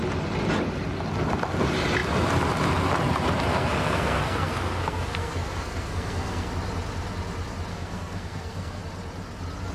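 Pickup truck engine running as the truck pulls away over a dirt track, loudest a couple of seconds in, over a steady low engine hum.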